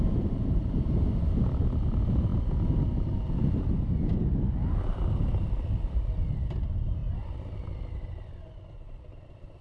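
Harley-Davidson Street Bob's V-twin engine and wind noise while riding: a heavy, steady low rumble. It dies down over the last few seconds.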